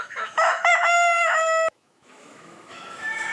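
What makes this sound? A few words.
chicken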